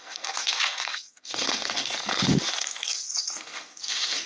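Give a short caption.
Clear plastic wrapping crinkling and tearing as it is pulled off a smartphone's cardboard box by hand.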